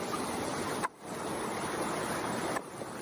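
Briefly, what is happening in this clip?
Steady rush of water over the rocks of a shallow stream.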